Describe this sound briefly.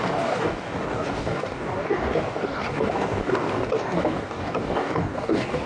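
Small waves slapping and splashing irregularly against the hull of a small boat, over a steady rush of wind and water.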